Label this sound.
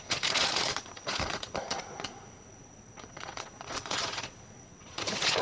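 snack packet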